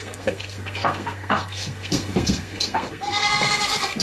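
A goat kid sucking milk from a bottle, with soft scattered suckling clicks, then one short goat bleat near the end.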